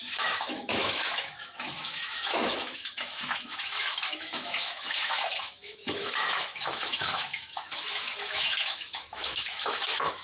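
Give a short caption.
A hand squishing chicken pieces through a wet spice marinade in a steel bowl: irregular wet squelching in short bursts.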